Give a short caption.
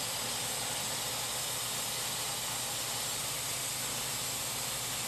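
Timberking B-20 portable bandsaw mill running with its blade turning.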